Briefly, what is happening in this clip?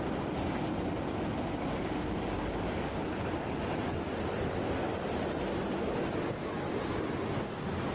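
Istobal M'Start rollover car wash running: rotating brushes scrubbing a car's body under water spray, a steady rush of brush and water noise with a low motor hum.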